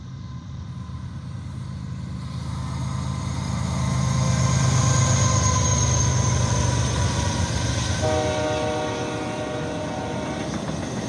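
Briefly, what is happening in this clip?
BNSF diesel locomotive leading an intermodal freight train, its engine rumble building as it approaches.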